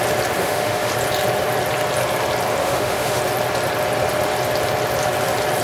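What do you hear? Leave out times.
Breaded zucchini slices shallow-frying in hot oil in a skillet: a steady bubbling sizzle that holds even throughout.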